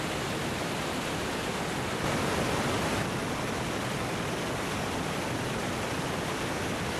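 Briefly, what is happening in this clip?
Steady rushing wind noise from airflow over the microphone of a camera mounted under a Cessna 205 as it rolls down the runway at speed.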